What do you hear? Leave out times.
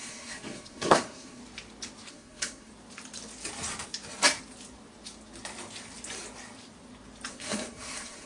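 Kitchen knife cutting octopus on a plastic cutting board: irregular taps and knocks of the blade against the board, a few much sharper than the rest, from slicing gently rather than pounding.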